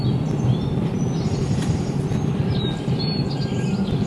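Steady low background noise with a few faint, short bird chirps.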